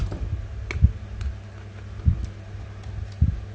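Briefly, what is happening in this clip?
Small screwdriver turning the screw under a plastic display base to free a diecast model car, with scattered clicks and knocks of the plastic base and car being handled.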